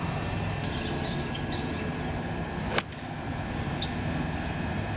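Golf iron striking the ball from the fairway: a single sharp click about two and a half seconds in, over steady outdoor background noise.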